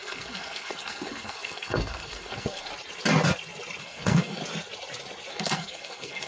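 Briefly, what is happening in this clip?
Water running and splashing as things are washed by hand in a plastic basin.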